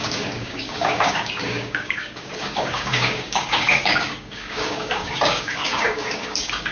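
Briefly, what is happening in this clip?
Water splashing and pouring in a bathtub as conditioner is rinsed out of hair, in uneven splashes and trickles.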